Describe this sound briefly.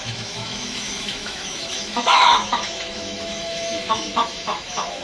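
A chicken clucking.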